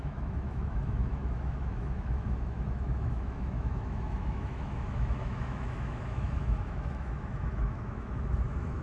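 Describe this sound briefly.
A manual car being driven, its engine and tyre noise a steady low rumble heard inside the cabin.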